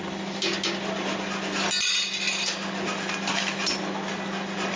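Metal screws clinking and clattering in a running fastener coating machine over a steady machine hum, with scattered sharp clicks and a louder clack about two seconds in.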